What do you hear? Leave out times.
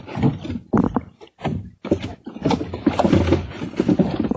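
Irregular knocking, bumping and rubbing against a small fishing boat's hull close by, as a person shifts on the seat and handles gear at the gunwale.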